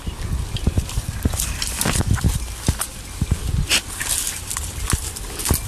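Footsteps through tall dry grass, the dry stalks rustling and snapping in irregular crackling clicks.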